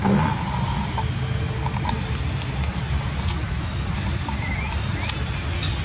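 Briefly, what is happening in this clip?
Steady high-pitched drone of an insect chorus over a low outdoor rumble, with a few faint ticks.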